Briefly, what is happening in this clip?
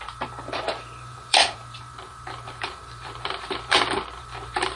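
Light plastic clicks and taps as a cat paws at the fish in a children's fishing-game toy, over the faint steady hum of the toy's motor turning the pool.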